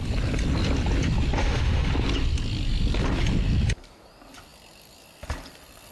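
Mountain bike descending a dirt trail: a loud rushing rumble from the ride, broken by many sharp knocks and rattles from the bike. About four seconds in the sound drops suddenly to much quieter, with one brief click near the end.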